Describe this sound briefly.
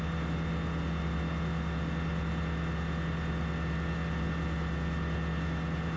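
DynAero MCR01 ultralight's engine and propeller running steadily at takeoff power through the takeoff roll, liftoff and climb, heard from inside the cockpit as a steady drone with a low hum.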